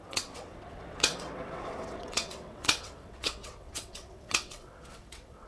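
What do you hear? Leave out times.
Pruning shears cutting twigs and new shoots on a Chinese elm bonsai.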